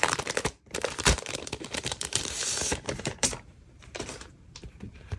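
Plastic packaging and a frosted plastic planner dashboard crinkling and rustling as they are unwrapped and handled, busy for about four seconds, then only a few faint rustles and taps.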